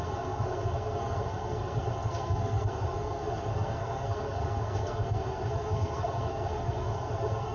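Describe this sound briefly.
Steady low hum of room noise, with a few light clicks and taps as a laptop's bottom cover and a screwdriver are handled on a desk.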